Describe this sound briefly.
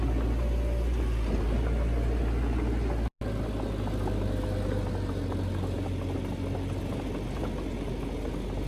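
Diesel engine of a small crawler bulldozer running steadily as it pushes a pile of dirt and stone.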